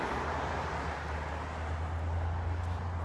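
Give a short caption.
Street traffic on a city road: cars passing.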